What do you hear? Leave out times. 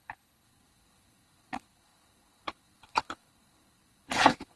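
Cardboard boxes and packaging being handled: irregular scrapes, rustles and light taps as small card boxes slide out of a kit box and are set down.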